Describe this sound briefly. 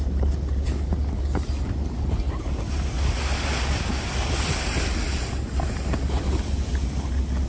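Wind buffeting the microphone in a steady low rumble.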